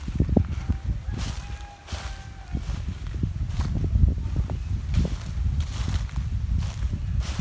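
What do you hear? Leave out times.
Footsteps crunching through dry fallen leaves on the ground.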